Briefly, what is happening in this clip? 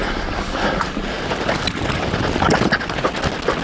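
Orbea Rallon enduro mountain bike rolling over a stone-flagged trail: a steady rattle from tyres and frame with frequent sharp knocks as it hits the slabs, and wind on the microphone.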